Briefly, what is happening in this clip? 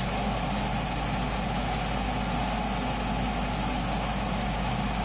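Steady low machine drone of background shop noise with no change.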